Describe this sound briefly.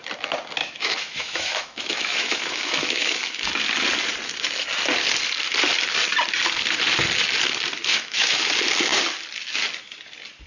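Plastic packaging bags crinkling and rustling as a boxed blender is unpacked.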